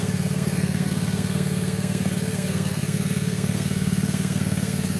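Small Robin petrol engine of a pepper-washing machine running steadily at an even speed.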